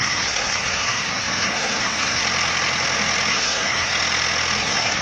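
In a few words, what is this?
tractor engine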